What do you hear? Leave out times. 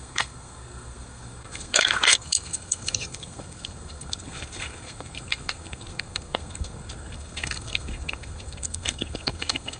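Someone eating: wooden chopsticks clicking against the dishes, with quiet chewing.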